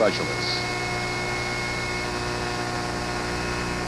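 Steady mains hum on the broadcast audio during dead air: an even buzz of stacked tones, with a faint thin high tone over it that stops about two seconds in.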